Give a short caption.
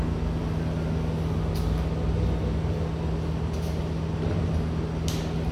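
Fanuc M20iA industrial robot on its linear rail under power, its servo drives giving a steady electrical hum with a few faint clicks as the arm moves at reduced speed.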